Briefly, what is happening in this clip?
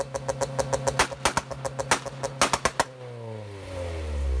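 Honda Civic coupe's four-cylinder engine revved while parked.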